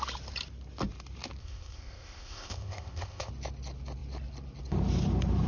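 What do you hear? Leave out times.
Knife clicks and scrapes on a plastic cutting board as rockfish are cleaned and gutted.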